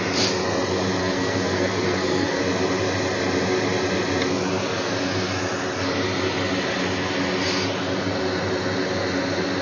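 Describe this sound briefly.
Steady whir of a fan-driven machine with an underlying hum, and a higher whine that shifts pitch a few times.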